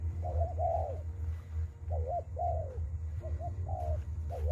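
A decoy spotted dove (terkukur) cooing over and over, in short groups of arched coos, calling to lure wild doves to the traps.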